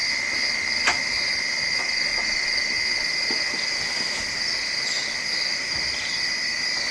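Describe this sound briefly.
Crickets chirring at night, a steady unbroken high trill, with a few faint clicks scattered through.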